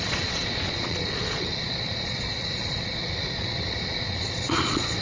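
Crickets chirping steadily in a constant high-pitched chorus. There is a small click just after the start and a short soft noise about four and a half seconds in.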